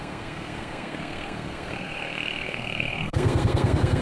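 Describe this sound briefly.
Steady rush of water pouring through canal sluice gates.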